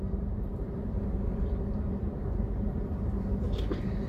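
Steady low mechanical hum inside a parked semi truck's cab, with a few light clicks near the end as a small bottle's cap is handled.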